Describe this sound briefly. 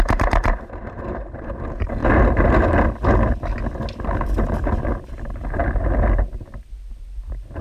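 Paintball markers firing.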